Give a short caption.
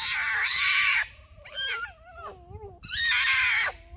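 Red foxes squabbling over food.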